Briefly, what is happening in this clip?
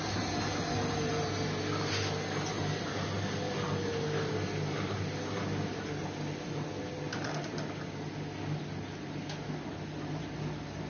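Indesit front-loading washing machine turning a wet load of towels: a steady motor hum with a whine that slowly slides down in pitch.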